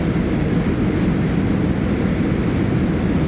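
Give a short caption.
Cabin noise of a Boeing 787-10 airliner taxiing: a steady rumble and hiss.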